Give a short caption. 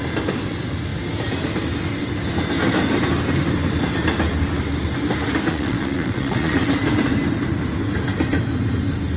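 Loaded intermodal freight train cars carrying semi-trailers rolling steadily past close by: a continuous loud rumble of steel wheels on rail with a regular clatter as the wheels pass over the track.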